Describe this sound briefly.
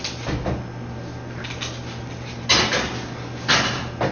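An oven door being opened and shut and a baking tray put inside: a few separate knocks and clatters.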